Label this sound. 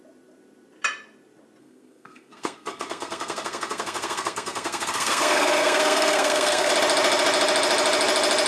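press pump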